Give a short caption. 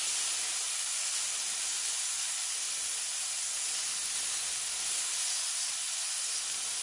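Chopped bacon sizzling in a dry cast iron pan, a steady hiss as it starts to render its fat without any added oil.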